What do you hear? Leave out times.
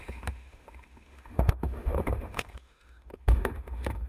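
A scuba diver splashes into the sea from a boat.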